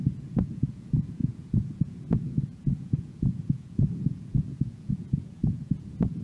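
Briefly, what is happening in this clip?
A woman's heartbeat after a workout, beating steadily in an even train of low thumps.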